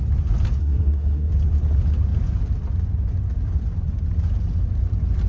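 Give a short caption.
Steady low rumble of a vehicle driving on a gravel dirt road, heard inside the cabin, with scattered faint clicks from the gravel under the tyres.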